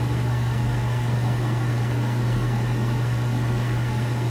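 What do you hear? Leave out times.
Steady low hum with a faint hiss over it, unchanging, with no other events.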